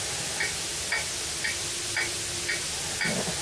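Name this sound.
ticking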